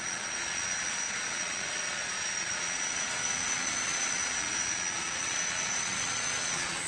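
Electric car polisher with a foam pad running steadily on a car's paintwork, a high-pitched motor whine over a steady whirr. Near the end the motor is switched off and the whine falls in pitch as it spins down.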